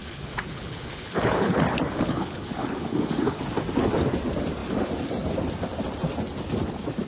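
Rain falling steadily during a thunderstorm, with a long roll of thunder that swells up about a second in and keeps rumbling on.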